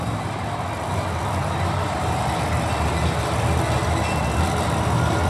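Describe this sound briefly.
Monster truck's supercharged V8 revving hard in repeated surges.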